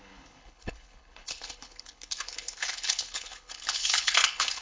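Crinkly plastic wrapper being handled, starting about one and a half seconds in and getting louder toward the end.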